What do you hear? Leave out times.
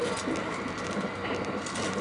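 Cabin noise of a Thunderbird limited-express electric train running at high speed. The wheels on the rails make a steady rumble under a constant hum, with frequent small clicks and knocks.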